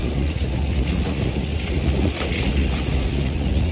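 Wind buffeting the microphone of a camera carried on a moving bicycle: a steady, low rumble.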